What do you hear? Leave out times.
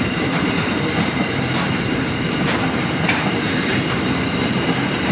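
Long freight train of open hopper wagons rolling steadily past: a constant rumble of steel wheels on rail, with a few sharp clanks and faint high squeal from the wheels.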